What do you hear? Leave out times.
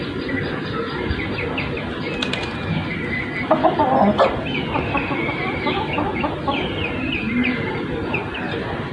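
Hens and roosters clucking and calling on and off.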